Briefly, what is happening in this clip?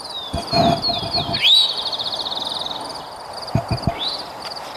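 Eastern towhee singing.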